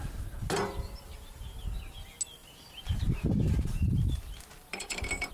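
Hand ratchet wrench working the wheel-hub bolts on a flail mower: sharp metallic clicks and a quick run of ratchet clicks and clinking metal near the end, with dull low rumbling knocks in the middle.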